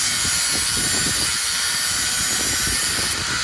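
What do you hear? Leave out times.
Corded angle grinder with a cut-off wheel cutting through the steel wires of a hog panel. The motor runs steadily, its whine dipping in pitch several times as the wheel bites into a wire and recovering between cuts.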